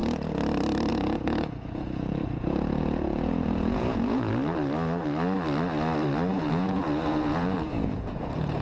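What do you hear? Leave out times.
Off-road quad's engine revving up and down again and again as it is ridden hard over a dirt track, heard from a helmet-mounted camera, with wind and track noise under it.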